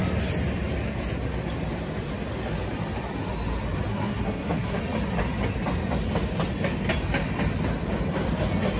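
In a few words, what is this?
freight train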